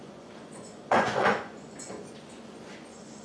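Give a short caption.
Stainless-steel cookware clattering.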